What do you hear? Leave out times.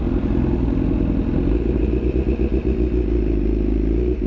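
BMW S1000R's inline-four engine running under way.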